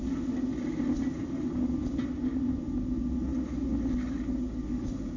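A coal conveyor loading a steam locomotive's coal bunker, its machinery running with a steady hum and a few faint knocks of coal now and then.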